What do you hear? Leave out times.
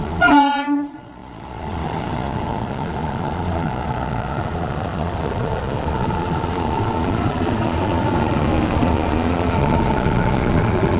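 A WAP-7 electric locomotive standing at a platform with a steady hum from its blowers.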